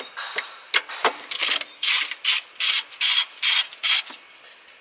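Socket ratchet clicking in a run of quick back-and-forth strokes, about two to three a second, undoing a 10 mm nut on a plastic engine cover. A few light clicks come before the run.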